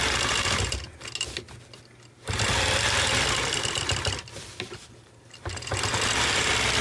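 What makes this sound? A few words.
quilting machine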